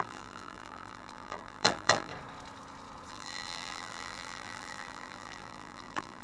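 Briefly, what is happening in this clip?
Eggs frying in a hot pan on a gas stove.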